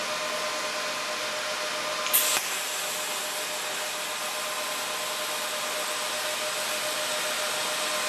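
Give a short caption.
MIG welding on square steel tubing.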